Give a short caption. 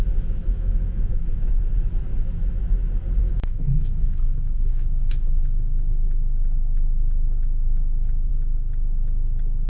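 Car cabin rumble while driving on wet roads, loud and steady.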